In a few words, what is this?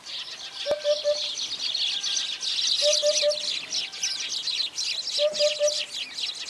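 hoopoe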